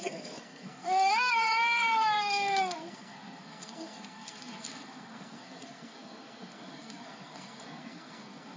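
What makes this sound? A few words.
toddler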